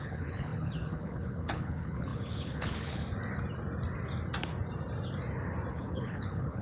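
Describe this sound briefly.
Steady outdoor background noise with a constant high-pitched whine and scattered sharp clicks, with faint bird chirps.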